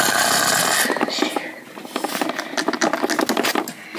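Small plastic toy figures being picked up and set down on a plastic playset, making light clicks and taps. The first second is a rush of noise.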